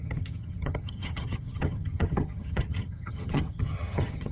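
Hand-handling noise from trailer-hitch installation work: scattered clicks and knocks, with a stretch of rubbing about three and a half seconds in, over a steady low hum.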